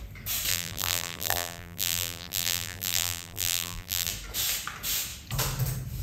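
Soft rustling of a leafy branch's twigs and leaves as it is handled and set into a vase, with water poured in about three and a half seconds in. A low steady hum comes in near the end.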